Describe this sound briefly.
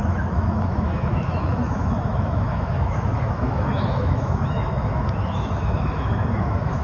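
Steady outdoor background noise, mostly a low rumble.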